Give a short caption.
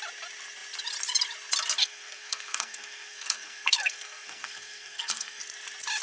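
Thin sheet metal being bent and worked by hand in a bench vise: irregular metallic scraping and crinkling clicks, with a few short squeaks.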